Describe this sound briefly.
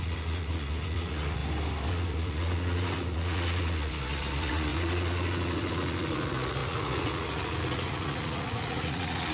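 Big-block Chevy V8 in a lifted mud truck running steadily at low revs.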